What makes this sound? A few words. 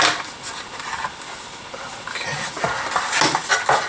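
handling noise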